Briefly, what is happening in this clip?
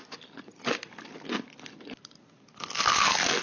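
Close-miked eating of crispy fried chicken: bites crunching through the battered crust and chewing crunches in quick succession.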